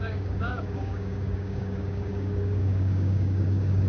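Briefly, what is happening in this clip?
Allis-Chalmers 7000 tractor's diesel engine running steadily under load from inside the cab, driving a PTO mower-conditioner through hay.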